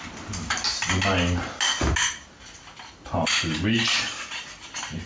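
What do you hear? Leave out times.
Handling of a canvas tent on a wooden floor.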